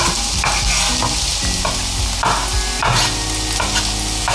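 A chef's knife slicing button mushrooms on a bamboo cutting board: sharp knocks of the blade on the wood at an uneven pace, one or two a second. Vegetables frying in a pan sizzle steadily underneath.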